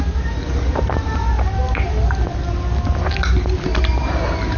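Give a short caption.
Close-up eating sounds of someone chewing and biting dragon fruit ice cream.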